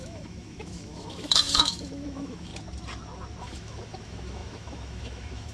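Hens clucking while feeding on grain, with scattered sharp taps of beaks pecking. A short loud burst about one and a half seconds in.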